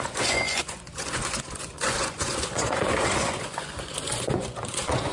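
Brown paper takeaway bag rustling and crinkling as it is handled and unpacked, with irregular crackles and a few small knocks.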